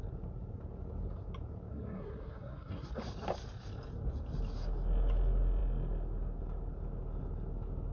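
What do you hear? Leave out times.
Car engine and road noise heard from inside the cabin while driving slowly: a steady low rumble.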